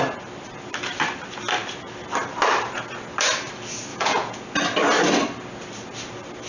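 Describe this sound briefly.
Kitchen utensils and dishes clattering.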